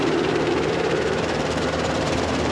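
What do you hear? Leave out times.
Barber Surf Rake beach cleaner, towed by a tractor, running as it rakes and sifts dry sand: a steady loud machine noise over the tractor's low engine hum.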